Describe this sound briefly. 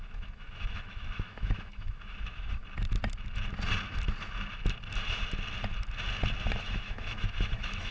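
Mountain bike rolling downhill over a rough, stony gravel track: tyres crunching and the bike rattling and knocking over rocks, over a constant low rumble.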